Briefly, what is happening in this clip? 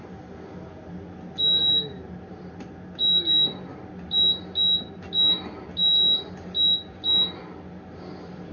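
Washing machine control panel beeping as the program dial is turned: about a dozen short, high beeps at uneven intervals, one for each setting the knob passes.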